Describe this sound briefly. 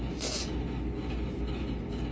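Small handling noises as wires and a circuit board are worked on a bench: a few light clicks and scrapes.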